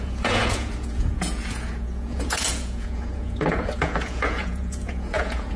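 A plastic bowl and a metal spoon being handled on a stone countertop: a few scattered knocks and clinks, the loudest about half a second in and another with a brief bright ring a little past halfway.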